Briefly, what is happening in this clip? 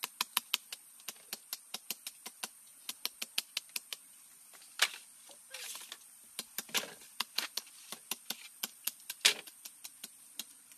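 Insects trilling in a steady high drone.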